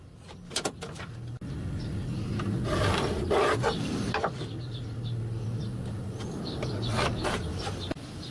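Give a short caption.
Bench table saw cutting through a wooden board.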